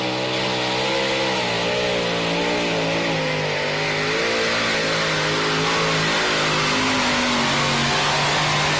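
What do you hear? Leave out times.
Multi-engine modified pulling tractor with supercharged engines running at the line.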